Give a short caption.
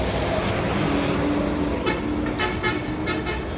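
Street traffic: vehicles passing on the road in a steady wash of road noise.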